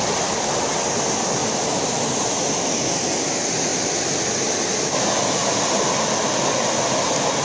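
Small waterfall pouring down a rock face into a pool: a steady, even rush of falling water.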